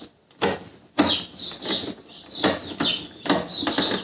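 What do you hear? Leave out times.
A hand screwdriver works loose the screws holding the old bubble visor on a Bajaj Pulsar 220F's front fairing, making short high squeaks and clicks in quick, irregular succession.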